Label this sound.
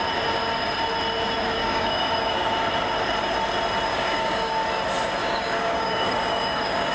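freight train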